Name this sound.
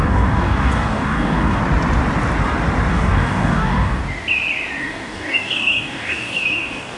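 ambient noise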